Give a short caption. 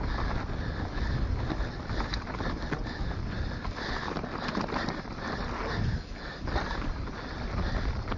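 Mountain bike ridden fast down an enduro trail: wind buffeting the microphone over the tyres' rumble on dirt, with frequent quick rattles and clicks from the bike.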